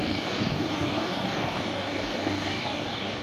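Aircraft flying overhead, most likely a helicopter: a steady engine and rotor noise that fades out near the end.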